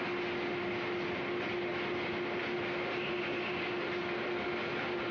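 Corrugated paperboard gantry stacker and its belt conveyor running, carrying board sheets: steady machine noise with a constant hum.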